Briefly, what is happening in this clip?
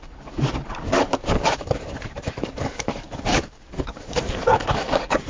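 Cardboard box and crumpled brown packing paper being handled during unboxing: irregular rustling, crinkling and knocks of cardboard against the table.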